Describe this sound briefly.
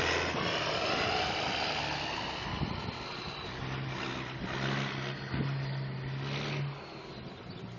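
Caterpillar 3406B inline-six turbo diesel of a 1991 Peterbilt 379 semi truck running and revving, its pitch rising and falling in steps several times.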